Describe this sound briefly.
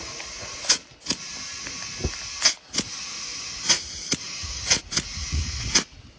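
Compressed air hissing into a soft quad bike tyre through an air-line tyre inflator.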